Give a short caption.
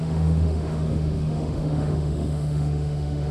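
Boeing 777-200 twin-engine airliner on landing approach.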